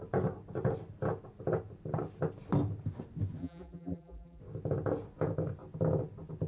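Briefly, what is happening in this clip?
Fabric scissors snipping through suit cloth to cut out a neckline.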